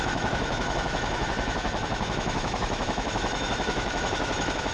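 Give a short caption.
Boeing CH-47F Chinook tandem-rotor helicopter running with both rotors turning: a loud, rapid, steady rotor chop with the high, steady whine of its twin turboshaft engines over it.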